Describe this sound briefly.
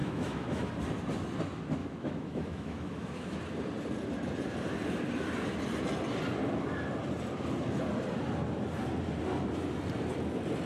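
A double-stack intermodal freight train rolling past, a dense steady rumble of wheels and cars.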